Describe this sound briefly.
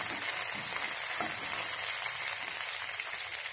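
Hot oil in a nonstick pan sizzling steadily around freshly added curry leaves, green chilli, garlic and mustard seeds, with a spatula stirring through them now and then.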